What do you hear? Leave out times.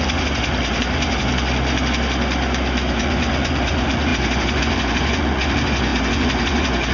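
Tractor engine running steadily, driving the hydraulic brush trimmer's cutter bar; an even, continuous drone.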